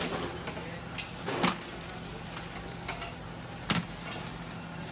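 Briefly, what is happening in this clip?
Steady low machine hum with a few sharp clanks of metal baking trays being handled.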